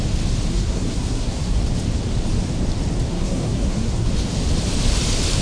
groß neuendorf, oder: river bank - the city, the country & me: reed
stormy afternoon, reed rustling in the wind, some ducks and a barking dog in the distance
the city, the country & me: january 3, 2015
Letschin, Germany, 3 January 2015